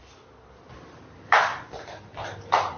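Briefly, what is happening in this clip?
Footsteps as knocks.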